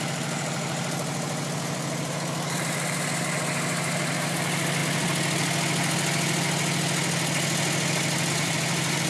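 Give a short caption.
Engine of a 1950s Cranvel Wombat self-propelled backhoe running steadily at idle.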